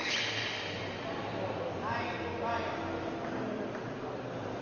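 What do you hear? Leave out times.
A table tennis rally ending.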